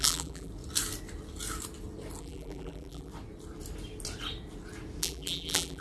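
Crisp fried papad (papadum) being bitten and chewed, with several sharp crunches spread irregularly over the few seconds.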